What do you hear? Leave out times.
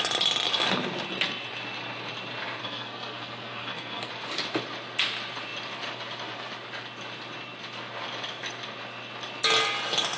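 A gumball-handling kinetic sculpture running on AC motors: a steady low motor hum under repeated bouts of clicking and clattering from its metal mechanisms.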